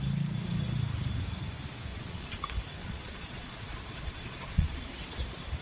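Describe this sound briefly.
Steady high-pitched drone of insects. A few short clicks come from hands handling the meat skewers.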